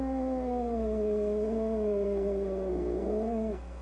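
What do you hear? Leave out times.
Cat yowling in long, wavering, drawn-out calls.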